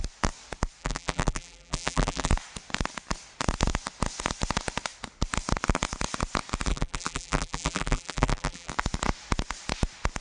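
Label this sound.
crackling fountain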